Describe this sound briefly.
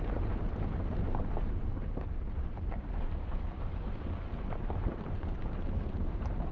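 Steady low rumble of wind buffeting the microphone of a camera travelling along an unpaved gravel road, with a scatter of small clicks and ticks from the rough surface.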